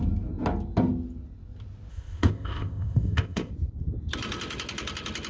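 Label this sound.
impact wrench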